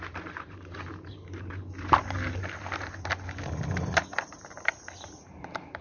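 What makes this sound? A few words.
plastic tarp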